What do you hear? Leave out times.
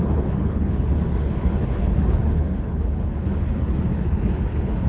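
Steady, loud rumble of road and wind noise from a vehicle driving at speed on a highway, heaviest in the low end.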